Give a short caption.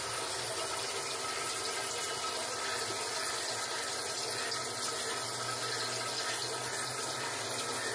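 Water pouring and splashing into an aquaponics fish tank, a steady rush.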